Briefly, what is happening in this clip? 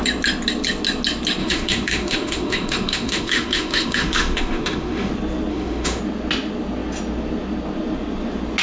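Kitchen dishes and utensils being handled: scattered clinks and knocks.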